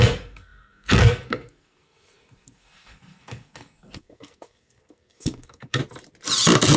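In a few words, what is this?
cordless drill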